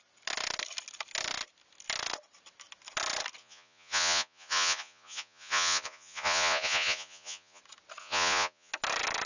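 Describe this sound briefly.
Rustling and scraping of an ice-covered, frozen tarp being handled on OSB roof sheathing.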